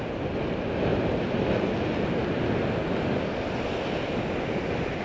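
Steady rushing wind noise on the microphone of a camera carried on a moving bicycle.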